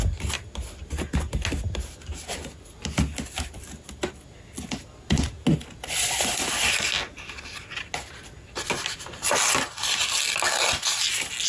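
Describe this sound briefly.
Patterned craft paper being torn by hand in irregular rips.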